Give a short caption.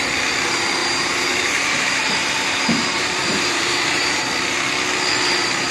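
Electric sheep-shearing clipper running steadily as it shears a sheep's wool, a constant motor whine with a high tone over it.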